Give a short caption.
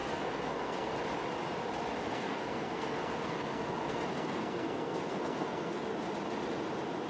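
New York City subway trains passing through an underground station.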